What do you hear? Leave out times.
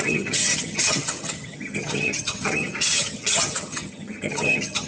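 Automatic single-head wire cutting, stripping and terminal crimping machine running through its cycle: clicking and clattering mechanisms.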